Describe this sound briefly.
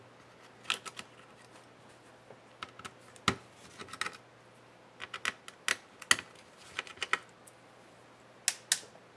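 Irregular small clicks and taps of a precision screwdriver and fingers against the plastic and metal of a laptop being taken apart, some in quick clusters.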